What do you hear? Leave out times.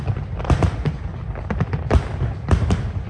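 Aerial firework shells bursting in a dense, continuous barrage.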